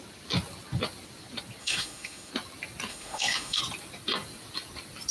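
A man chewing grilled squid close to the microphone: irregular small wet clicks and smacks of the mouth, a few each second at most.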